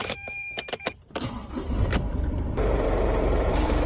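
Pickup truck (ute) started with the key: a few clicks and a short dashboard tone, then the starter cranks and the engine catches just under three seconds in and settles into a steady idle.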